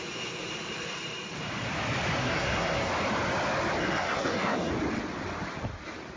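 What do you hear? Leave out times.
F-35B jet engine running on the flight deck with a steady high whine.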